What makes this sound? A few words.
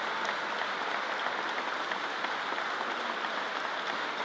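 applause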